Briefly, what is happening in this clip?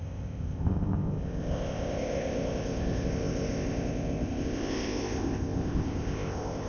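Polaris Sportsman 570 ATV's single-cylinder engine running under way, heard from the rider's seat.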